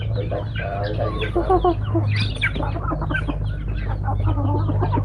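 A flock of domestic chickens clucking, many short calls overlapping, over a steady low hum.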